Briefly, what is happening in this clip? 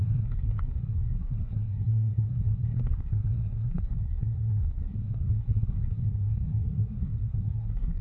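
Steady low rumble of a car's engine and tyres at highway speed, heard inside the cabin.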